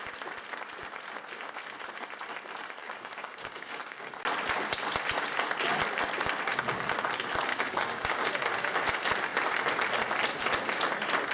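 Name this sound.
crowd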